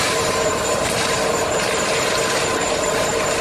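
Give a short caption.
Sharp crackling snaps of tall grass stems breaking as an Asian elephant tears and eats grass, about six of them spread out, over a steady background hum.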